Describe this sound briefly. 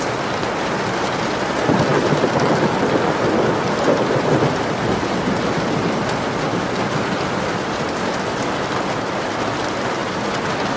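Steady rain falling.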